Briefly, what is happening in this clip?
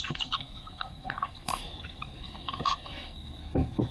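Metal spoon scraping and clinking in a jar of pesto and spreading it onto crescent dough in a cast-iron pie iron: scattered small clicks and taps.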